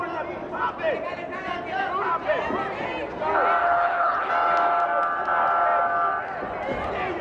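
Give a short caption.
Crowd of spectators in a large hall, many voices talking and calling out at once during an amateur boxing bout.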